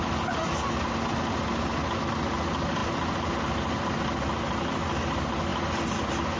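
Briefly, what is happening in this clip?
Semi-truck's diesel engine running at low revs while it reverses slowly, a steady hum that fades gradually as the truck backs away.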